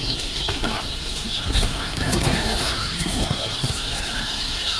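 A brooding room full of young desi (gavran) chicks peeping continuously, with a few longer held chicken calls over the top. Close knocks and rustling come from someone climbing a wooden pole ladder.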